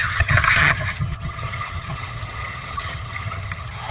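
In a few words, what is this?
snow sliding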